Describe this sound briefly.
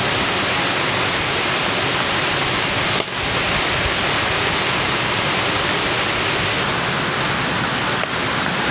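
Steady rush of flowing river water, with a few brief clicks along the way.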